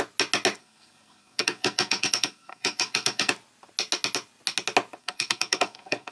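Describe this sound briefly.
A steel chisel paring wood in short, repeated scraping strokes.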